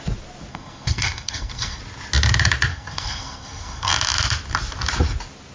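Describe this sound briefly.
Leather card wallet being worked by hand: a wooden tool is pushed into and worked inside the card slot, giving several bursts of leather rubbing and scraping with a few light taps and clicks.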